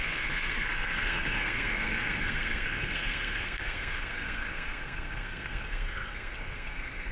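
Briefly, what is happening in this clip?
Road and traffic noise heard from a camera on a bicycle riding through city streets: a steady hiss of tyres and passing vehicles.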